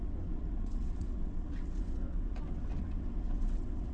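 Steady low rumble of machinery aboard a passenger train standing at the platform, with a few scattered clicks and knocks and faint voices in the background.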